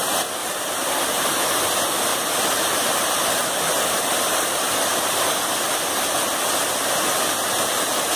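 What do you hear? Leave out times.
Waterfall pouring over rocks into a pool.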